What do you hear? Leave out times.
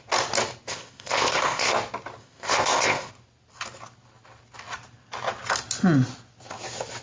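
Decorative-edge craft scissors cutting paper: runs of quick, crisp snips with short pauses between runs as the blades work along the patterned edge.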